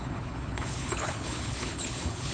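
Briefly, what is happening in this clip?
A hand rubbing back and forth across a gritty, textured matte vinyl wrap, pressing it onto an ATM panel.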